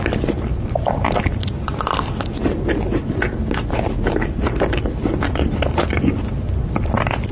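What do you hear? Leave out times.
Close-miked eating: biting, crunching and chewing chocolate snacks.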